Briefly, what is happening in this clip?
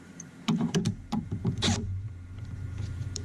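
Milwaukee M12 cordless drill/driver backing screws out of a metal dish mount.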